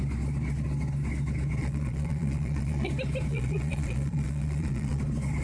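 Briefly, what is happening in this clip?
Car engine idling.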